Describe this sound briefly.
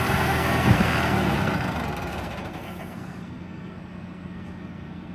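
Kubota tractor's diesel engine idling steadily.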